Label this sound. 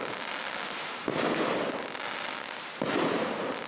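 fireworks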